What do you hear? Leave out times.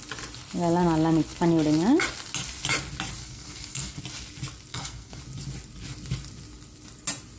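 Shallots, garlic and green chillies frying in oil in a steel kadai, stirred with a slotted steel spatula.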